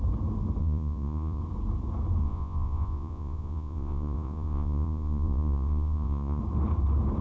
Mont-Saint-Guibert, Belgique - Architectural cables
This building is decorated with a strange external structure, made of cables. This is a recording of the wind onto the cables, with a contact microphone, and making nothing else. The wind produces strange drones.
10 July 2016, 16:30